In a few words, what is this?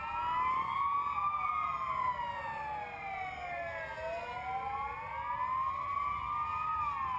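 siren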